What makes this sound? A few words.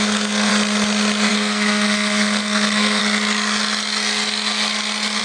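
sander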